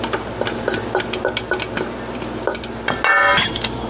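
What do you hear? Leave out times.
A utensil scraping, tapping and clinking against a stainless steel mixing bowl as crumbled boiled egg yolk is stirred.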